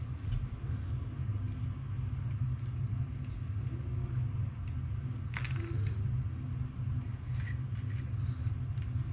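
Light, scattered clicks and taps of a 3D printer's toothed drive belt and gantry parts being handled as the belt is threaded around the motor pulley and rollers, over a steady low hum.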